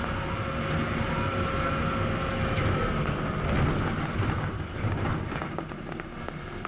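Interior of a Belkommunmash BKM-321 trolleybus on the move: road and body noise with a steady electric whine that fades about two and a half seconds in. A scatter of rattles and knocks follows in the second half.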